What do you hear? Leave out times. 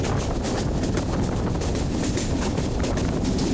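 Passenger train running along the track, a steady loud rumble and rattle of the carriage and its wheels on the rails, heard at an open carriage window.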